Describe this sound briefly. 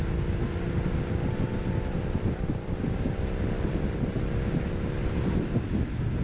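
Heavy wind buffeting the microphone on a moving motorcycle.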